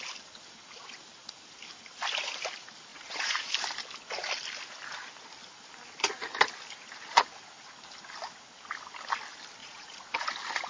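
Hands splashing and sloshing in shallow, muddy water in short irregular bursts while groping for fish, with a few sharp slaps near the middle.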